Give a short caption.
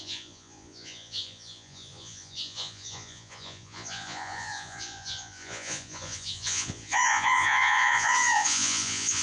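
Rooster crowing several times.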